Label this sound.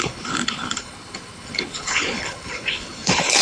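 rustling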